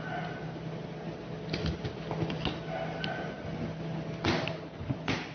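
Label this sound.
embroidery needle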